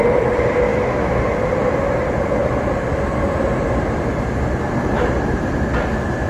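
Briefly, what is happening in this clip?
SMRT underground metro train pulling away and gathering speed.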